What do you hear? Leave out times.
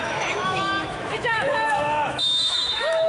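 Spectators and players shouting over a basketball game, with a ball bouncing on the hardwood court.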